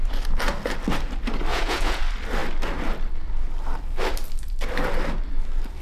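Akadama bonsai soil crunching and rustling as a plastic scoop digs through the granules and a root mass is pressed down onto them, in a run of irregular scrapes.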